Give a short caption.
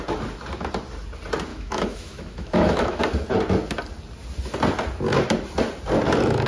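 Footsteps climbing a wooden staircase: slippered feet knocking on the wooden treads in an irregular run of short thuds.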